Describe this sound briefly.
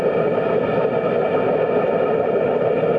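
A steady mechanical whirring hum with several constant high tones over it, unchanged in level or pitch throughout.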